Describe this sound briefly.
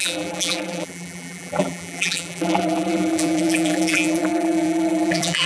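Glass jugs and a spoon clink while liquid is poured and stirred to mix a soy sauce seasoning, with a steady hum in the background.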